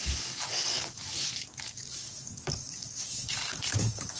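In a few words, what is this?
tissue paper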